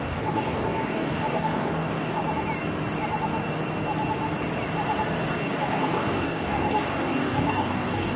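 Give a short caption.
Outdoor ambience.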